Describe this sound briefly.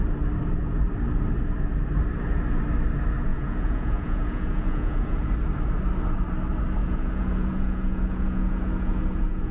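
Steady rumble of a motor vehicle with a constant humming drone.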